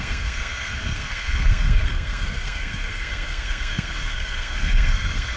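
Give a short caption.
Pedal-driven WonderMill grain mill grinding buckwheat: a steady whirring grind from the mill and bicycle drive, with a low rumble and a few dull thumps.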